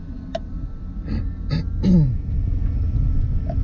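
Cammed 2006 GMC pickup's engine heard from inside the cab, a steady low rumble that grows louder about two seconds in as the truck pulls away. Brief throat and breath noises from the driver cut in around the middle.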